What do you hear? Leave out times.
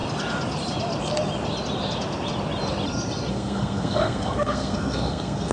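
Outdoor pond ambience with scattered distant animal calls and a few sharp clicks.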